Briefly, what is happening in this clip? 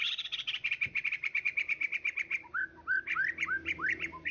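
White-rumped shama (murai batu) singing loudly: a long, varied run of rapid whistles, trills and chattering phrases.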